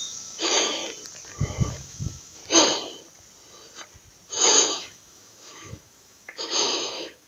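A person breathing audibly close to the microphone, with soft breaths about every one to two seconds. There is a brief low rumble a little over a second in.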